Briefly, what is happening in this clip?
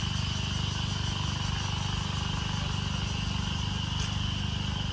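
Steady chorus of insects in the forest, a continuous high buzz that does not change, over a low steady rumble.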